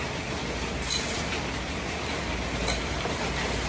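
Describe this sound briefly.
A steady rushing noise with a low hum underneath it, broken by a few faint, light knocks.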